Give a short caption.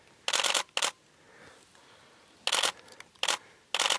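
Canon EOS-1D X DSLR shutter firing in rapid bursts: several short bursts of clicks.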